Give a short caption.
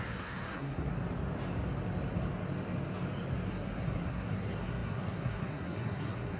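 Hummer H1 engine running steadily with a low hum.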